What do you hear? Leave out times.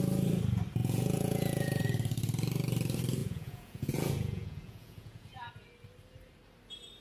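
Street traffic.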